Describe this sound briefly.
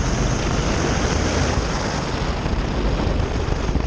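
Onboard riding noise from a Honda Varadero motorcycle on a gravel road: steady wind rush over the microphone mixed with tyre and engine noise, swelling and easing a few times.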